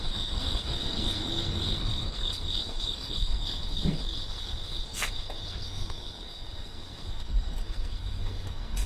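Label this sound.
insect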